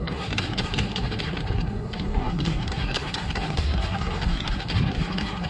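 Multi-purpose cleaner being sprayed onto a motorcycle drive chain: a faint, even hiss with light crackling.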